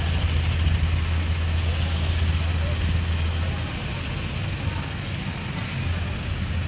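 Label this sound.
engine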